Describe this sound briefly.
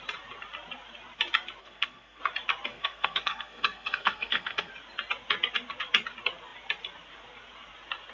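Typing on a computer keyboard.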